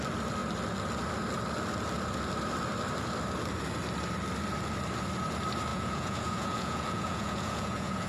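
Steady low rumble of a vehicle driving on a wet road, heard from inside the cabin, with a thin, steady high whine above it.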